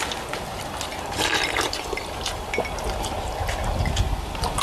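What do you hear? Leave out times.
People eating bowls of pho, slurping noodles and broth, with sharp clicks of chopsticks and bowls now and then.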